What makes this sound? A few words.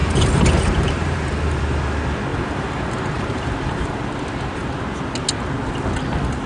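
car engine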